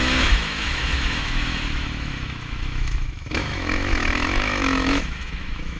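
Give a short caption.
Kawasaki KX450F motocross bike's four-stroke single-cylinder engine, heard from on the bike, revving up and down through the gears, with the throttle shut off briefly several times for corners. Wind buffets the microphone underneath.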